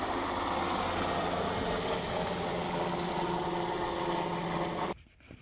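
Large military helicopter flying low overhead: loud, steady rotor and turbine noise with held engine tones. It cuts off abruptly a little over four and a half seconds in, leaving faint knocks and handling sounds.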